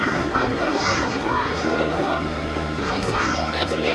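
Passengers talking in a tram cabin, a child's high voice among them, over a steady low hum.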